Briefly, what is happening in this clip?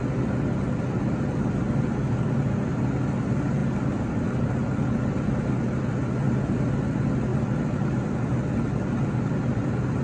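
Steady low mechanical hum with several low tones and a faint hiss, unchanging throughout.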